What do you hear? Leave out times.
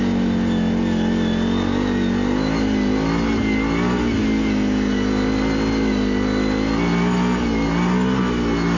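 CFMoto 1000 ATV's V-twin engine running while riding, the revs rising and falling with the throttle.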